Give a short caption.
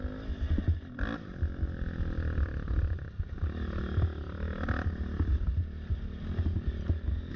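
Race ATV's engine revving up and down continuously as it is ridden hard over a rough, rutted dirt trail, with the machine clattering and scraping over the bumps.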